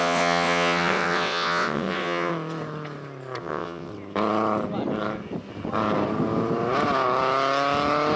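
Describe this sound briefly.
Volkswagen Lupo slalom race car's engine revving hard, its pitch climbing and falling again and again as the car accelerates and brakes between the cones.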